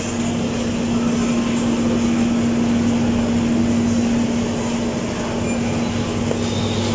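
Steady hum of supermarket chest freezers and refrigerated display cases running, with a low steady tone in it.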